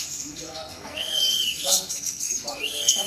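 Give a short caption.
Caged male sunbird (kolibri ninja) singing.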